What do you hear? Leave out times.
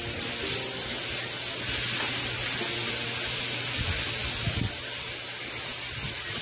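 Beef sizzling as it is stir-fried in a wok over a gas flame: a steady frying hiss, with a few clicks and scrapes of the metal spatula against the pan.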